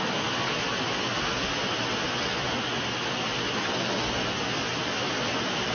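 Steady, even hiss of background noise in a large hall, with no distinct footsteps or impacts.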